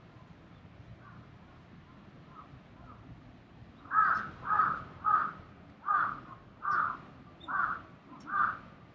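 A crow cawing: a run of seven loud caws, a little under a second apart, starting about halfway in, after a few faint calls.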